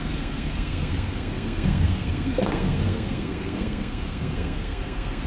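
A steady low hum with a constant background hiss, with a short voice-like sound about halfway through and a voice starting right at the end.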